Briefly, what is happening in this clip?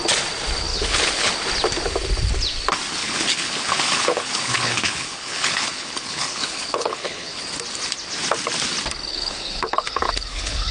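Insects buzzing steadily at one high pitch, with frequent rustles, clicks and knocks close by and a few brief low rumbles.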